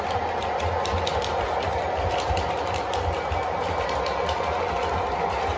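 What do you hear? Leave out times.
OO gauge model diesel locomotive running along the track: the engine sound from its DCC sound decoder plays through a small speaker, over the whirr of its motor and light scattered clicks of wheels on the rails.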